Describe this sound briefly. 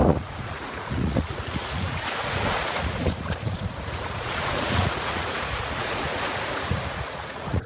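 Small waves washing onto a sandy shore, with wind buffeting the microphone.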